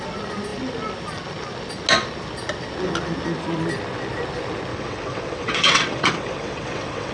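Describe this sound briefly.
Metal cooking utensils clinking: steel ladles and spoons knocked against steel bowls and plates. There are a few sharp separate clinks.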